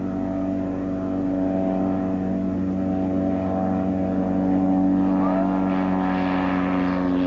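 Titan Tornado light-sport aircraft's engine and propeller at takeoff power, a steady droning hum that grows louder as the plane lifts off and climbs past.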